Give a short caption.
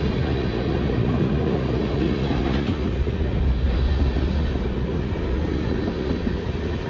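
Empty oil tank cars of a freight unit train rolling past, their wheels clicking over the rail joints in a steady rhythm.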